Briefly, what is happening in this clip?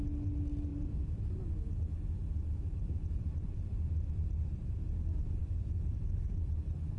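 Road noise heard from inside a moving vehicle at highway speed: a steady low rumble of engine and tyres.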